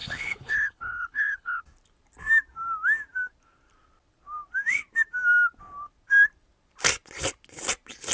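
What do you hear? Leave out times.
A man whistling a short, wandering tune in brief notes.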